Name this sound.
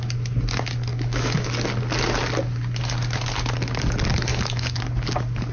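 plastic bag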